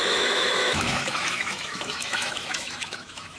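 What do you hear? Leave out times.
Water pouring and the Pangea gecko diet being mixed in a clear cup.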